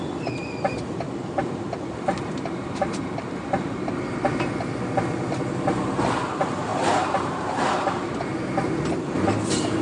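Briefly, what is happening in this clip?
Lorry cab at road speed.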